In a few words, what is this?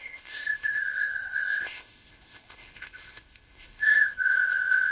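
whistling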